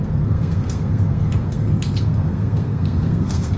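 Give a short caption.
Steady low room rumble with scattered small clicks and ticks from food and a phone being handled at a small table.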